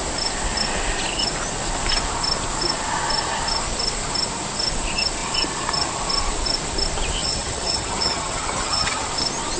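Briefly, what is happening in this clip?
Insects droning steadily, high-pitched.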